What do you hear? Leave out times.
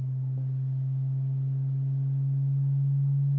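Loudspeaker driven by a function generator, playing a low sine tone that glides slowly and steadily upward in pitch and grows louder throughout. The sweep drives a soap film on a wire frame through its resonant normal modes.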